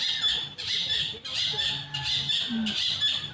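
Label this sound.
footsteps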